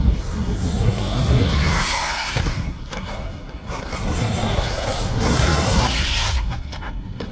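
Wind buffeting the microphone with a heavy rumble, over an RC car driving on dirt, its motor and tyres rising and falling as it speeds up and slows. A few sharp clicks come in the second half.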